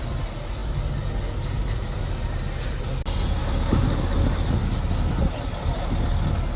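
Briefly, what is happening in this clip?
Heavy diesel engine of an 8x8 Mercedes-Benz trial truck running at low speed under load, a steady deep rumble, with a few sharp cracks scattered through it.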